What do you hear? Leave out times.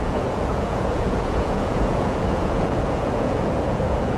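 Sea waves and wind, a steady rushing wash.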